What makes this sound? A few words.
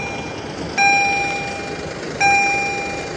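crossing bell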